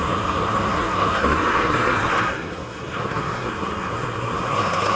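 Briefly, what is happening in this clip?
Diesel engine of a 2013 International WorkStar 7300 digger derrick truck running steadily.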